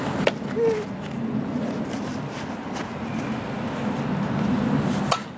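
Two sharp knocks from softball fielding drills, one about half a second in and one a little after five seconds, over a steady outdoor rumble, with a few fainter ticks between.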